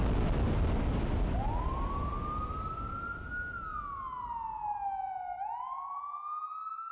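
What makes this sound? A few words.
siren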